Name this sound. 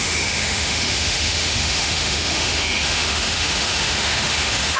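ambience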